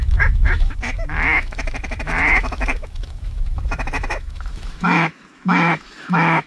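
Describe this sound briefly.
Mallard quacking.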